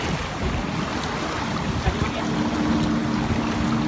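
Shallow sea waves washing around the rocks of a breakwater, with wind buffeting the microphone. About halfway through, a steady low hum of two tones joins in.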